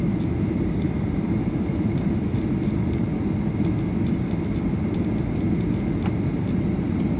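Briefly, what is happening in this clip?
Steady jet engine and airflow noise inside the cabin of a Boeing 737-800 airliner.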